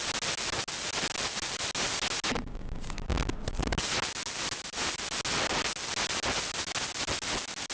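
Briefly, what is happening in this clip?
Loud, steady static-like hiss with a few brief dropouts.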